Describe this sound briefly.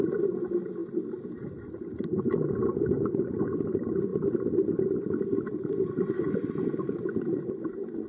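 Scuba diver's exhaled breath bubbling out of the regulator, recorded underwater.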